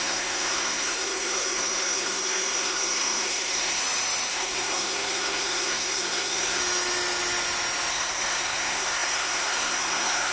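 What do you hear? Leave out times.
Electric plunge router running at a steady high speed with a constant whine while its small bit cuts curved grooves into a wooden board.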